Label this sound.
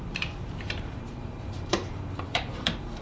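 hand tools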